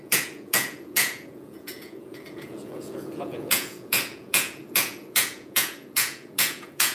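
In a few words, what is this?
hammer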